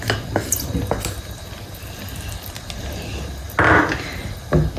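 Wooden spatula stirring soup in a nonstick pan, giving a few light clicks against the pan and one louder knock with a short ring nearly four seconds in.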